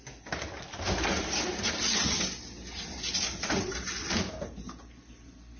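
Bottom freezer drawer of a Samsung French-door refrigerator being pulled open, sliding out on its rails with a rushing, rubbing noise and a soft knock about two seconds in and another about four and a half seconds in.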